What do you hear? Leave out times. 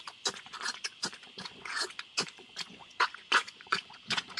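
Newborn wild boar piglets squealing and grunting in many quick, short calls, over a steady high-pitched background hum.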